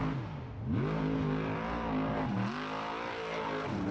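Formula Offroad buggy engine revving hard. Its pitch drops sharply about a second in and again around two and a half seconds in, climbing back up each time as the throttle is lifted and reapplied.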